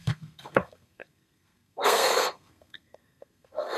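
Breath blown across the mouth of plastic bottles: a short rush of air about two seconds in, then a longer one near the end with only a faint tone, the bottle barely sounding.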